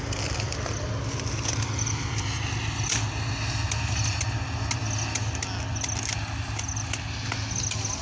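Machete chopping through cabbage stalks: short, sharp knocks at an irregular pace of one or two a second, the loudest about two and a half seconds in.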